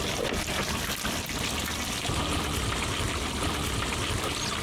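Mutton and watery gravy simmering in a large aluminium cooking pot: a steady liquid bubbling noise with a few light clicks.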